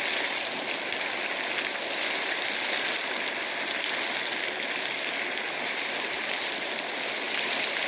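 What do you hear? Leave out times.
Thermal spring geyser sending up a continuous spout of boiling water: a steady rushing and splashing.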